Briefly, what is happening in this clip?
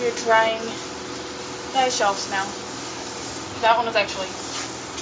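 Light knocks and taps of things being handled against wooden shelving, over a steady room hum, while shelves are wiped down with paper towels. A woman's voice murmurs a few short, wordless bits now and then.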